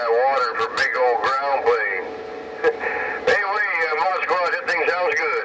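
Voices of distant stations coming through a Uniden Grant LT CB radio's speaker on channel 11. The voices are thin and too garbled to make out, with steady tones under them and frequent static crackles.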